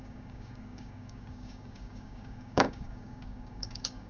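Handling noises from taking apart an iPhone: a sharp click at the start, one loud knock a little before halfway through, such as a small tool set down on the bench, and a few light clicks near the end. A steady low electrical hum runs underneath.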